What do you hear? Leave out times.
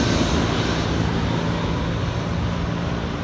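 Jet airliners on landing approach.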